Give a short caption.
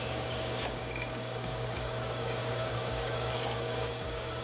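Steady mechanical hum.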